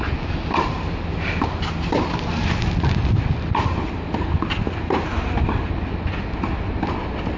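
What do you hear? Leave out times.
Tennis rally on a clay court.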